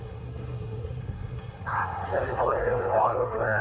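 A low, steady drone of idling fire apparatus engines. About two seconds in, a fireground radio voice cuts in abruptly, thin and tinny through a handheld radio speaker.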